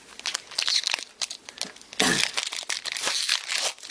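Foil wrapper of a Pokémon trading-card booster pack crinkling and being torn open, a dense run of sharp crackles.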